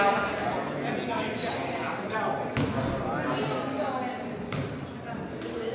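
Basketball bounced a few times on a hardwood gym floor, as a shooter dribbles before a free throw, over the chatter of spectators in a large gymnasium.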